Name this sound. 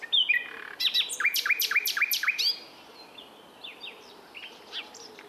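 nightingale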